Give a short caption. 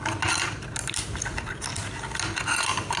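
Light clicks and scrapes of a small metal LED junction box being handled and its cover closed, a series of short sharp clicks with rubbing between them.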